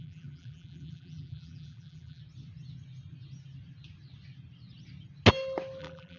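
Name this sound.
air rifle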